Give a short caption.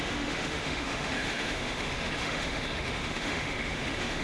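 Freight train cars rolling past on the rails in a steady, continuous rumble with clickety-clack from the wheels. A faint high squeal from the wheels drifts in and out.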